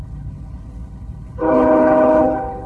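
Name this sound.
train horn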